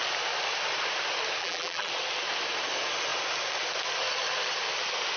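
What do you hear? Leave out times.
Steady outdoor background hiss.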